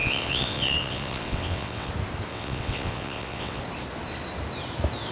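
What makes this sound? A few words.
bird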